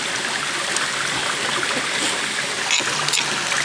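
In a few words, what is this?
spoon on mortar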